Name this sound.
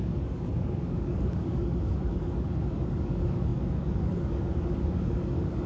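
car wash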